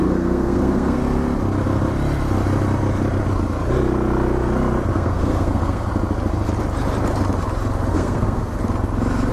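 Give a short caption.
Suzuki DR650's single-cylinder four-stroke engine running as the bike is ridden on a rocky trail, its pitch rising and falling with the throttle.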